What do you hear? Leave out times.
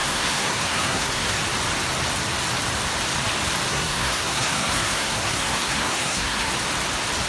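Heavy rain falling steadily, an even unbroken hiss of a downpour.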